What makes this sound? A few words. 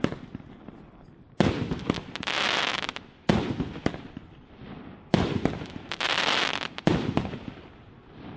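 fireworks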